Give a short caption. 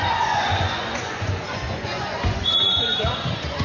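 Echoing sports-hall din: volleyballs repeatedly struck and bouncing on the hardwood floor amid the voices of players and spectators, with short high squeaks now and then.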